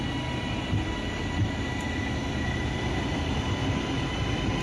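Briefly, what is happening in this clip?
Northern Class 331 electric multiple unit accelerating past.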